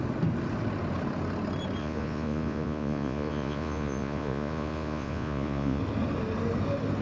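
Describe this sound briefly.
Engines of military vehicles driving slowly past on a dirt track, a steady engine drone with a held tone.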